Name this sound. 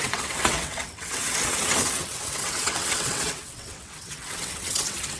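plastic wrap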